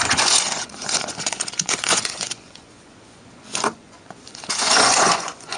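A clear plastic parts bag crinkling as it is cut and pulled open, then small metal nuts, bolts and washers tipping out onto a table with a run of light clinks near the end.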